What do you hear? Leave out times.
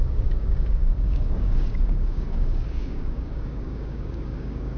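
In-cabin sound of a 2023 Chevrolet Colorado ZR2 pickup with its 2.7-litre turbo four-cylinder, driven slowly: a steady low engine and tyre rumble with scattered light clicks.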